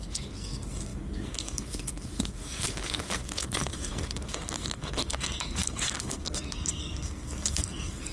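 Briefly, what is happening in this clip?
Close handling of a Kinder Joy egg's plastic parts and wrapping.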